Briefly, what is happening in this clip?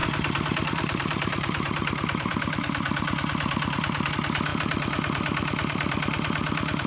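Kubota walk-behind tractor's single-cylinder diesel engine idling with a steady, fast thumping beat.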